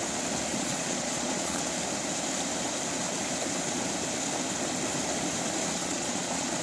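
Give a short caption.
Small mountain-creek cascade rushing and splashing over boulders into a pool: a steady rush of falling water.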